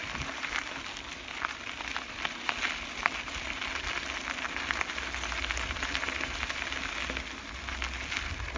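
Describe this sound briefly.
Bicycle tyres rolling over a dirt and gravel trail: a steady crackling hiss with many small clicks, over a low rumble.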